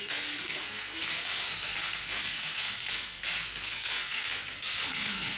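Eskrima sticks clacking together in quick, irregular strikes during stick sparring, a few knocks each second.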